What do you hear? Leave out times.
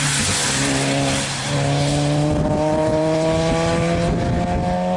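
Peugeot 106 S16 Group N rally car's 16-valve four-cylinder engine revving hard under load, with a hiss of tyres on the wet road.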